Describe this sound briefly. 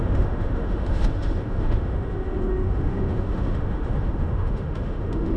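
Ninebot Max G30P electric kick scooter riding along a path: a steady rush of wind on the helmet-mounted camera's microphone and tyre rumble. A short rising whine from the hub motor comes in several times as it picks up speed, and the deck gives scattered clicks and knocks over bumps in the path.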